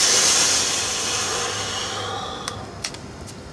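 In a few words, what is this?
screwdriver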